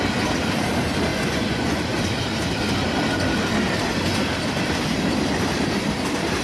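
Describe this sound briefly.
Freight train tank cars rolling past on the rails: a steady, loud rumble with the clickety-clack of wheels over rail joints.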